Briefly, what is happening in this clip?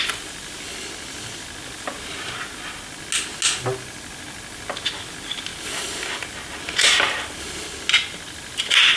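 Scattered sharp plastic clicks and handling noise from a USB cable plug and a rechargeable power-bank hand warmer being worked by hand.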